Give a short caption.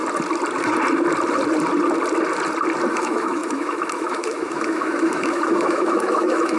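Muffled, steady sloshing water noise picked up by a camera held underwater, with faint scattered clicks.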